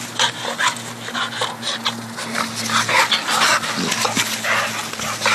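An Alapaha blue blood bulldog and a blue Staffordshire bull terrier play-fighting: rapid panting and short, irregular play noises throughout, over a steady low hum.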